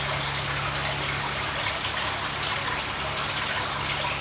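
Steady trickle of running water with a low, even hum underneath.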